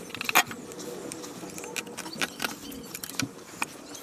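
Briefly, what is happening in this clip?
Hand tools and tape handled on a fibreglass surfboard deck: light clicks, taps and scrapes of a steel ruler, utility knife and masking tape.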